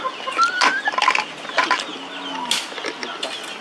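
Baby macaques being bottle-fed: scattered sharp clicks and knocks from the plastic milk bottle and the suckling, with a short rising chirp about half a second in.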